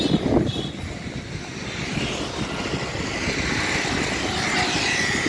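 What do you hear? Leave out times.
Road traffic on a busy multi-lane road: cars and vans driving by in a steady rush of tyre and engine noise.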